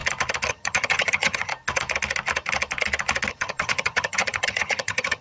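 Fast computer keyboard typing: a rapid run of keystroke clicks, broken by two brief pauses about one and two seconds in.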